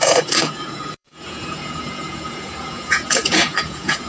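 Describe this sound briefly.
Scattered clicks and knocks of kitchen work on a wooden cutting board: a chef's knife tapping the board and a plastic food-processor bowl being handled and set down. No motor is heard running.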